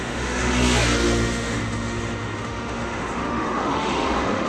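Motor vehicles passing on the highway. One goes by close about a second in, its engine and tyre noise falling in pitch as it passes; another swells up near the end.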